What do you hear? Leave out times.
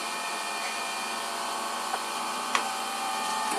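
Hydraulic pump motor of a four-column rubber vulcanizing press running under test, a steady mechanical drone with a whine whose tone shifts several times as the press works.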